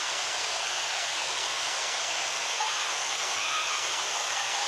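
Waterfall water rushing steadily over a rock ledge, a constant, even noise close to the microphone.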